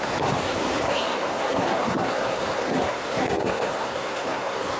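Shallow river water flowing over riffles, a steady rush. A few short sharp sounds stand out above it, about half a second in, near the middle and around three and a half seconds in.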